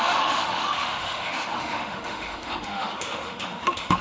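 Audience applauding, loudest at first and slowly dying away.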